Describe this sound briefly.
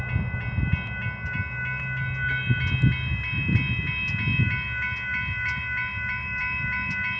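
Railroad crossing warning bell ringing steadily with rapid, evenly spaced strikes while the gates are down. Irregular low rumbles sound underneath it.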